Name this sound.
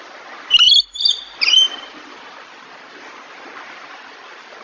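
parrot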